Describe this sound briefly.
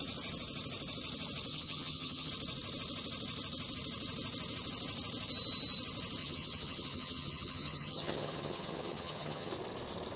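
Small hobby DC motors spinning the mesh-strip brushes of an Arduino-controlled model car wash, a fast buzzy whir.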